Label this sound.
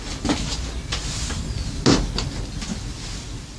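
knock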